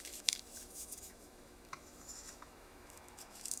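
Fingers sprinkling black sesame seeds over nori-wrapped hot dogs and eggs: a few light ticks and one sharper click about half a second in, over a faint steady hum.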